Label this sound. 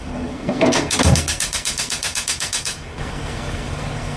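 immersion blender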